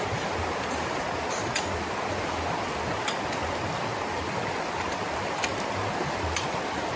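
Steady outdoor rushing noise, with a few sharp clicks; the two loudest come about two seconds in and at six and a half seconds.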